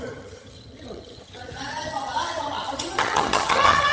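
Voices of a group of people playing football, calling out and chattering, fainter around the first second and louder over the last two seconds, with one sharp knock about three seconds in.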